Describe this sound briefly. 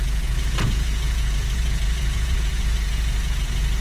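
Car engine idling, heard from inside the cabin as a steady low rumble.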